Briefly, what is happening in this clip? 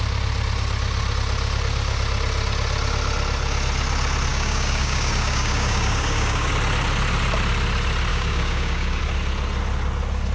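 Horses' hooves walking on a gravel track, a busy run of clip-clopping steps.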